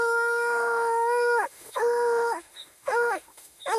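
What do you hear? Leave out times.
Hounds baying at a fox den.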